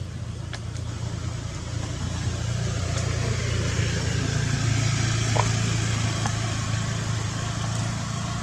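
Low, steady engine hum of a motor vehicle, growing louder through the first half and dropping out for an instant near the end.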